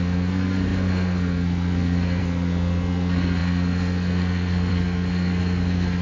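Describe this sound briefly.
Excavator-mounted vibratory pile hammer clamped on a steel pile, running with the excavator's diesel engine in a loud, steady, unchanging low drone.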